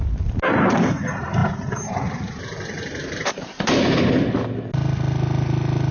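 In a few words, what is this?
weapons fire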